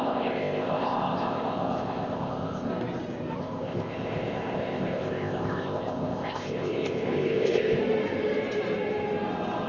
voices in front of the church, singing inside